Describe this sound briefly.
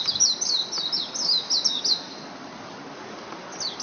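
Oriental white-eye singing.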